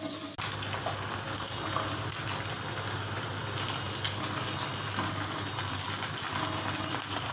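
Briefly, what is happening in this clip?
Sliced onions and eggs sizzling in hot oil in a pan, with a steady hiss.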